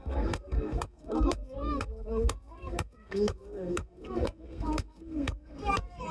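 A handleless hand-held hammer beating a thin metal blade on a stone anvil, in steady sharp ringing strikes about two a second, as a blacksmith hammers out the blade.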